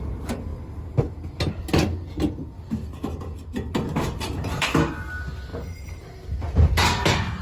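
Sheet-metal access panels of a Trane XR80 gas furnace cabinet being handled and taken off: a string of light metal clicks, knocks and scrapes, loudest about one and a half seconds in and again around six and a half seconds in, over a faint steady low hum.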